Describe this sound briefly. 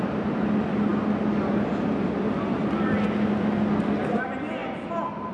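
Gym crowd noise with shouted voices from spectators and coaches over a steady low hum.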